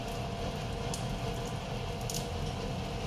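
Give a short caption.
Dosa batter sizzling on a hot tawa over a gas burner, with scattered small crackles, over a steady low rumble and faint hum.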